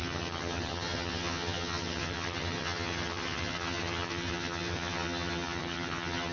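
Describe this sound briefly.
Small engine driving a rice threshing machine, running steadily with a fast, even beat.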